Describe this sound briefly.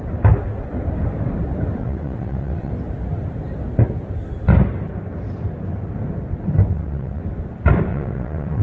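Aerial fireworks shells bursting in the distance: about eight sharp bangs at uneven intervals, some in quick pairs, over steady low background noise.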